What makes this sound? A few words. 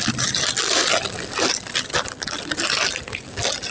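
plastic bag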